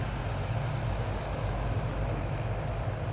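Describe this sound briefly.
The four Allison T56 turboprop engines of a Lockheed C-130H Hercules running at low taxi power as it rolls along the ground: a steady propeller sound with a strong low hum underneath.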